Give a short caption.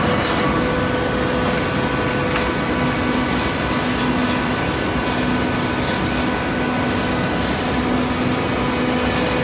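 Horizontal hydraulic baler running.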